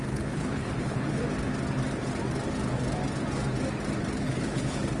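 Steady mechanical hum of a supermarket's refrigerated display cases: a constant low drone with a few steady tones, under an even hiss.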